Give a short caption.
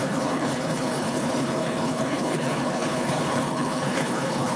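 Aircraft engines running with a steady drone and a few held tones.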